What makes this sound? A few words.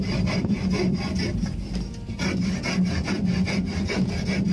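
hand saw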